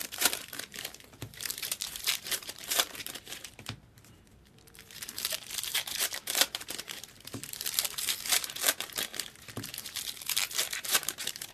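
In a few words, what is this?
card pack wrapper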